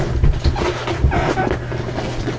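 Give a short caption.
Trading cards being handled by gloved hands: short rustles, slides and light clicks of card stock.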